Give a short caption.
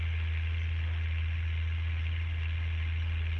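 Ursus 1634 tractor's six-cylinder turbo diesel (DS Martin Z 8602.12) with a straight-through stainless-steel exhaust, running steadily with a deep, even drone.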